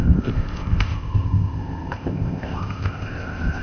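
A siren wailing: one faint tone slowly falls in pitch, then climbs back up about two-thirds of the way through, over steady wind rumble on the microphone.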